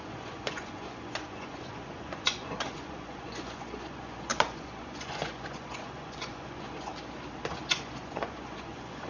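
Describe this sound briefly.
A salad being eaten close to the microphone: irregular crisp crunches and clicks of chewing, with a few sharper, louder clicks among them.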